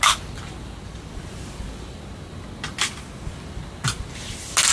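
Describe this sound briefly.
Scattered clicks and knocks of a drone remote controller and a tablet being handled.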